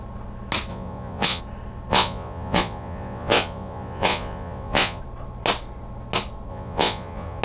Sound effects > Human sounds and actions
FGHTImpt-Blue Snowball Microphone, CU Smacks, Hand Nicholas Judy TDC
Blue-brand, Blue-Snowball, fight, foley, hand, smacks